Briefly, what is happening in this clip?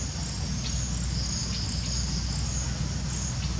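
Insects chirping in a steady, high, pulsing chorus.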